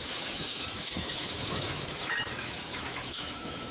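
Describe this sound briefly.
Servo-driven 2D wire bending and butt welding machine running: repeated sharp metallic clicks and clanks from the bending head working the wire, with bursts of hiss and a faint steady hum.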